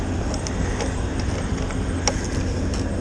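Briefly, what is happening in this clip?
Jump-starter clamps and cables being handled at a car battery: scattered light clicks and taps over a steady low rumble.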